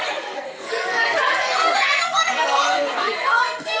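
Several girls chattering and talking over one another in a crowded group.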